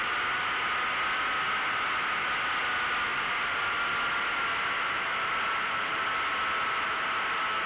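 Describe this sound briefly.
Radio-controlled model airplane's motor and propeller heard from on board.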